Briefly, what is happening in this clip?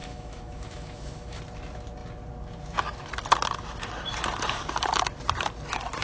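Cardboard candy box with a clear plastic window being handled.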